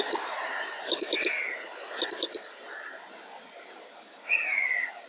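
Computer mouse clicking: quick clusters of three or four sharp clicks, about one cluster a second, three times in the first couple of seconds, as style thumbnails are selected. A short falling chirp is heard about four and a half seconds in.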